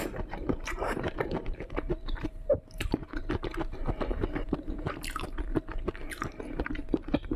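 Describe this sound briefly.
Close-miked chewing and crunching of whole raw shrimp, with many short crisp crunches in quick succession as the shell-on shrimp are bitten and chewed.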